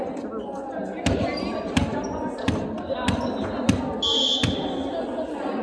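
Volleyballs being struck and bumped in a gymnasium, sharp echoing smacks about every two-thirds of a second, over background voices. A brief high steady tone sounds about four seconds in, the loudest thing heard.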